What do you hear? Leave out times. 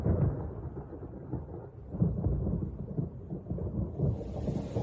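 Thunder rumbling in uneven surges.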